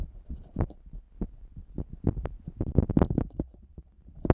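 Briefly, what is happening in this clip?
Irregular clicks and knocks of a metal rod worked through the handle pivot of a trolling motor mount to drive out the hinge pin.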